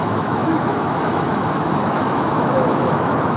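Steady traffic noise, an even, continuous rumble with no distinct events.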